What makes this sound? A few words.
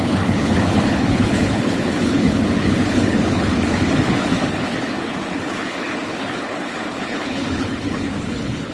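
freight train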